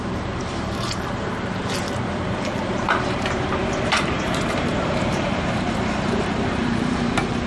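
Steady low background hiss, broken by a few sharp taps; the two loudest come about a second apart near the middle.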